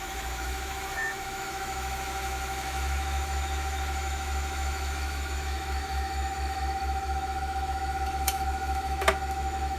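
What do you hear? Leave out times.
Siemens servo motor and its SIMODRIVE 611 single-axis drive module (6SN1123-1AA01-0FA1) running on test, with a steady low hum and a constant whine.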